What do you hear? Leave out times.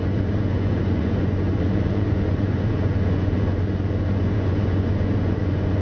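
The Rotax 912 flat-four engine and propeller of a Tecnam P92 Echo Super ultralight droning steadily in flight, heard from inside the cockpit. A constant deep hum with a steady tone above it, with no change in pitch or loudness.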